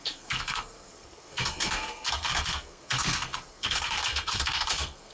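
Typing on a computer keyboard in three quick runs of keystrokes, the longest near the end.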